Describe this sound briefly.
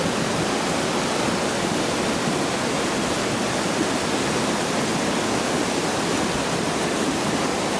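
Flash-flood water rushing down a small creek bed in a steady, loud torrent, mixed with the hiss of heavy rain.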